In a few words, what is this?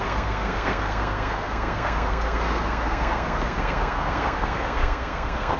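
traffic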